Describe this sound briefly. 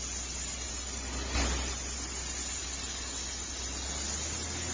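Truck-mounted well-drilling rig drilling into rock with a down-the-hole air hammer: a steady rush of compressed air blowing muddy water and cuttings out of the borehole, over the hum of the rig's engine.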